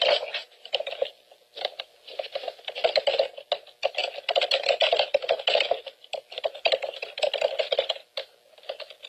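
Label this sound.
computer keyboard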